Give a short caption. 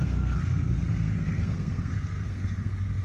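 Heinkel He 111 twin-engine bomber's piston engines droning as it comes in to land, the engine pitch sliding down and the sound fading gradually.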